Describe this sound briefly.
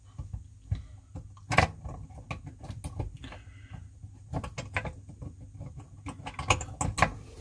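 Irregular clicking, tapping and knocking of small metal and plastic parts as a dishwasher's chopper blade and mesh filter screen are worked by hand onto the pump shaft in the plastic sump.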